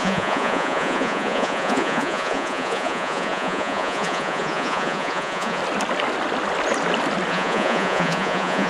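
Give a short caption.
Small river flowing: a steady rush of running water.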